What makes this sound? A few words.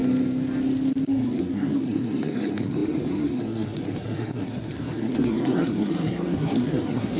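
car engine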